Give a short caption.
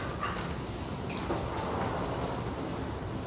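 A dog making a few short, faint whines over steady background noise.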